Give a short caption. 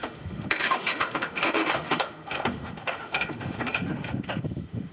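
Steel tow bar bracket being slid into place against a car's front subframe: metal scraping and clinking, with many sharp clicks and a few longer rough scrapes.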